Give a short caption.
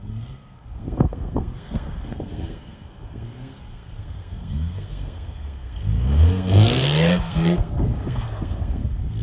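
Mazda RX-8's twin-rotor Wankel rotary engine revving up and down again and again as the car drifts sideways on snow.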